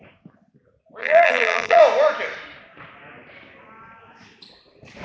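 A man's voice shouting from the mat side: a loud, drawn-out yell with rising and falling pitch that starts about a second in and lasts about a second, followed by fainter calls. A few soft thuds come before it.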